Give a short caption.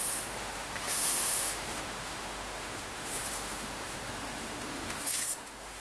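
River water running steadily, a continuous rushing hiss from a river still running above its normal level.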